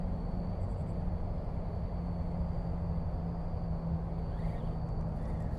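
Steady outdoor background at a creek: a low even rush with a low steady hum and a thin, high steady tone running over it.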